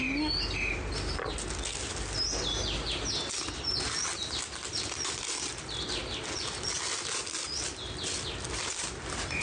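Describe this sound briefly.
Paper wrapping rustling and crinkling in continual handling as shipped plants are pulled from their cardboard tubes and unwrapped. Birds chirp now and then.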